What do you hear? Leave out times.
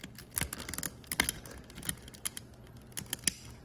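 Hard plastic parts of a Sega/Hasbro i-Dog pup robot toy being handled and pried apart by hand: irregular small clicks, taps and scratches.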